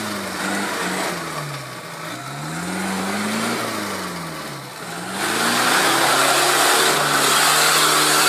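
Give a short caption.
An off-road 4x4's engine working under load, its pitch falling and rising again several times as the revs drop and pick up, with steady stretches between.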